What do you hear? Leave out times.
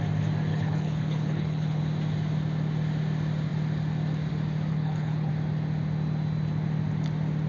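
Steady low engine hum, running at an even level throughout with no change in pitch.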